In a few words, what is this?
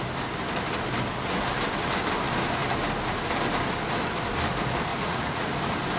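rain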